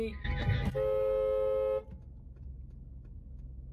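Car horn giving one steady blast of about a second that cuts off sharply, heard from inside a moving car; it is a warning as another car runs a red light and nearly hits the car. A short loud rush of noise comes just before it, with steady road noise after.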